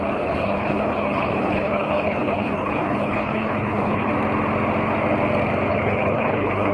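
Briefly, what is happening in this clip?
Gasoline walk-behind lawn mower engine running steadily.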